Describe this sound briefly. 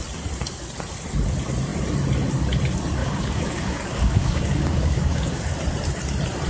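Heavy rain pouring steadily in a storm, a constant dense hiss, with a low rumble that comes and goes and three brief low thumps.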